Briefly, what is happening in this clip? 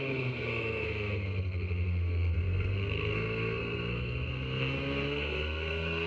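Single-cylinder four-stroke engine of a YCF 125cc pit bike, heard on board at racing pace.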